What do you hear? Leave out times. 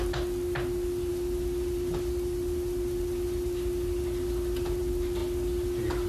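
A steady low hum held at one pitch, with a few faint clicks and taps scattered through it.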